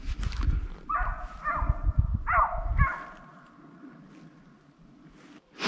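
Hunting hound, an American foxhound, barking about five times in quick succession over a low rumble.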